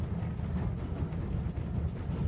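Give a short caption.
Heritage railway carriage running along the line, heard from inside: a steady low rumble with a few sharp clicks over the rail joints.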